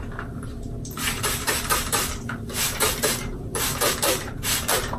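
Plastic trigger spray bottle misting water onto hair: a quick run of short spritzes, one squeeze after another in little clusters, starting about a second in.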